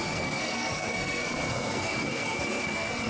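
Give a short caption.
Eurocopter EC135 rescue helicopter's turbine engines and rotor running loudly and steadily.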